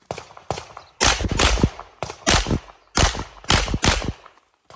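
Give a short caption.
Handgun shots fired in quick pairs and short rapid strings.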